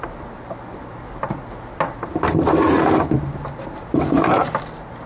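Two short spells of clicks and rustling from handling at a soldering bench, about two and four seconds in, as the soldering iron, solder wire and XT-60 connector in a helping-hands clamp are moved. Otherwise quiet room tone.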